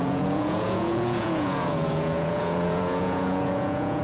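A car engine held at revs while staging at a drag strip start line. The pitch climbs for about a second and a half, drops back, then holds high and creeps slowly upward.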